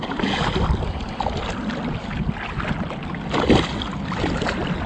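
Shallow water splashing and sloshing as a hooked red drum is led through the shallows toward shore, with a sharper splash about three and a half seconds in.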